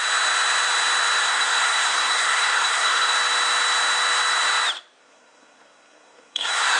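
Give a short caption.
Kobalt 24V brushless hammer drill on its high-speed setting (number two), boring into brick with a masonry bit.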